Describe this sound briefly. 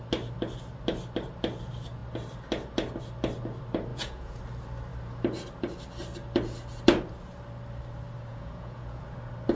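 White chalk in a chalk holder writing on a green chalkboard: runs of quick taps and short scratching strokes, one run per character or word, with brief pauses between.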